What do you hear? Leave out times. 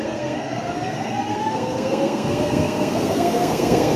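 Tsurumai Line subway train pulling out and accelerating.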